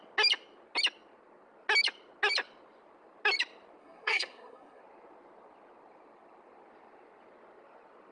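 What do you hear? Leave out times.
Peregrine falcons calling.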